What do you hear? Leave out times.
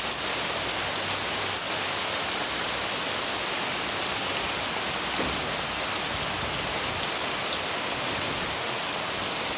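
Heavy tropical downpour: rain falling steadily onto flooded ground, foliage and a lake, with water streaming off the edge of a thatched roof.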